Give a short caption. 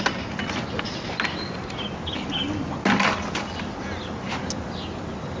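Three loud, sharp knocks, as of something hard being handled.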